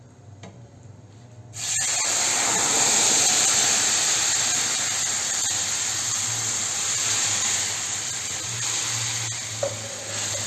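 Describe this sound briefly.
Milk poured into semolina roasted in hot ghee.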